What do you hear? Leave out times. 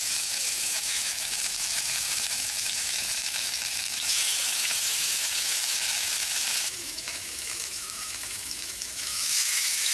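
Green-masala-coated fish sizzling in shallow hot oil on a flat tawa.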